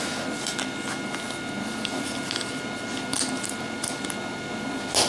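Small plastic toy parts clicking and tapping as a Kinder Surprise toy skateboard is handled in gloved fingers: a few light clicks, then one sharp, much louder click near the end.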